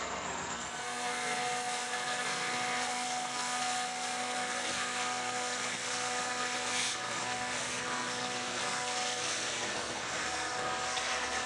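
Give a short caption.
Diesel locomotive of a GO Transit commuter train running and throttling up.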